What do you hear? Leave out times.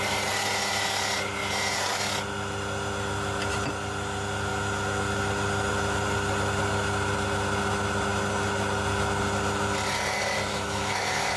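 Small electric rotary tool running steadily and sanding a wooden model part, with louder grinding passes each time it bites into the wood.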